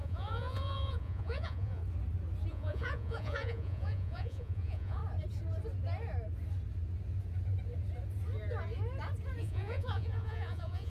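Indistinct chatter from a small group of girls over a loud, steady low rumble that cuts off suddenly near the end.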